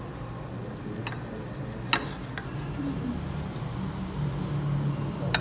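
Knife cutting through a pizza on a ceramic plate, with faint scraping and a few sharp clicks of the blade against the plate, the sharpest near the end. A low steady hum runs underneath.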